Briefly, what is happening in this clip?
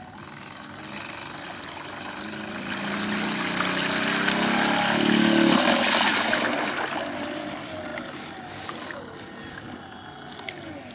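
Battery-powered fiberglass RC boat running on the water.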